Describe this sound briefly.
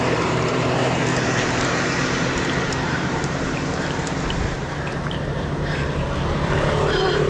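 Motor vehicles passing on the road.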